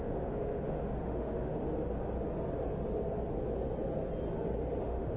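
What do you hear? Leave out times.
A steady low rumble of background noise at an even level, with no distinct events in it.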